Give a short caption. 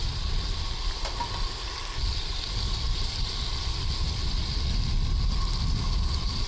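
Bacon frying in a pan on a two-burner camp stove: a steady sizzle, over an uneven low rumble that swells and fades.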